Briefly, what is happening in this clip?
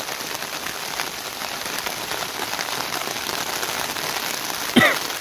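Steady rain falling on water and leaves, an even hiss.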